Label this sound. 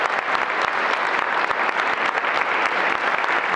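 applause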